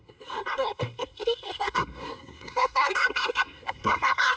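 Young child laughing and giggling in quick, high-pitched peals, loudest about three seconds in and again near the end.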